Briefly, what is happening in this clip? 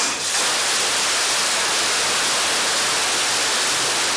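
A motor runs with a steady hum.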